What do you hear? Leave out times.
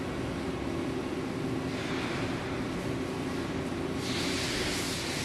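A Ganesh KSL-7612T CNC turning center running under power while its turret and slides are moved and its chuck spins.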